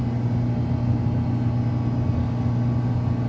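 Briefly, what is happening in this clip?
Steady low machine hum of commercial kitchen equipment.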